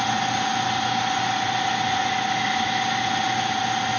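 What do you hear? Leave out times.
Bao Yuan Tong CNC laser cutting machine running steadily as it cuts a sheet: an even machine hum with a constant mid-pitched whine.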